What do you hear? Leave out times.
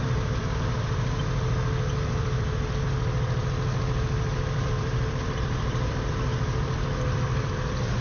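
Steyr 964 Turbo tractor's diesel engine running steadily, heard from inside the cab while it powers a rotary hay rake, with a steady whine over the engine drone.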